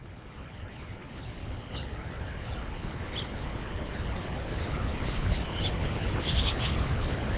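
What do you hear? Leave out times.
Steady high chorus of trilling insects, with short bird calls now and then.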